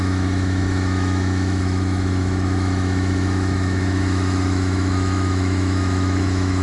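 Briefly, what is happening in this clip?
Diesel engine of a tracked asphalt paver running at a steady speed while the paver is loaded onto a lowboy trailer.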